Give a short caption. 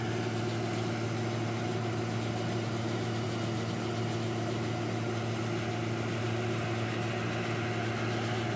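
Heavy diesel farm machinery engine running steadily under harvest load.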